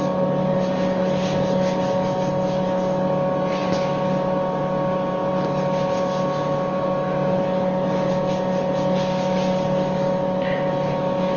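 A steady low hum of room noise, with faint light taps and scrapes from a plastic dough scraper cutting soft dough on a stone counter.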